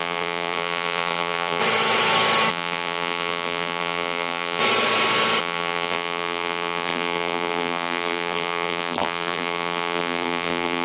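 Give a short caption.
Workshop power tools cutting wood across several edited shots.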